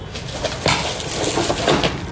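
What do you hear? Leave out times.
Plastic parts clicking and plastic wrap rustling as the cordless vacuum is handled.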